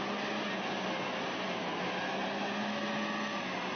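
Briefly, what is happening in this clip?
Off-road 4x4's engine held at high revs under load, a steady strained tone over heavy mechanical noise.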